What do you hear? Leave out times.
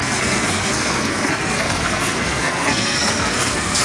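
Paper sack making machine running: a steady, dense mechanical clatter from its rollers and folding mechanism, with many small clicks and knocks.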